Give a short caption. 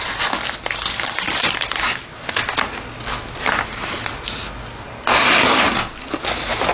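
Paper packaging crinkling as it is handled and pulled out of a cardboard box.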